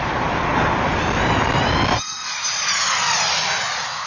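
World's fastest film drone, with its electric motors and propellers whining at full speed over a rush of wind. About two seconds in, the low rush cuts out abruptly, leaving a thinner high whine that slides up and down in pitch.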